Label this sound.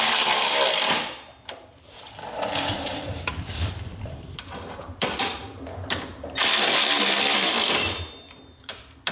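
power ratchet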